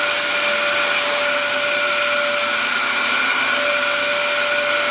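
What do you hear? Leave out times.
Dyson DC07 upright vacuum cleaner running while it is pushed back and forth over carpet: a steady motor whine over a constant rush of air, holding level throughout.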